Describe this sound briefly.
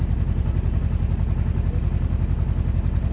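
Motorboat engine running steadily at cruising speed, with water rushing and splashing along the hull.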